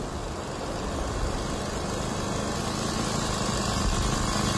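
Propeller-powered motorcycle approaching, its engine drone growing steadily louder, with a steady engine tone coming up out of the background about one and a half seconds in.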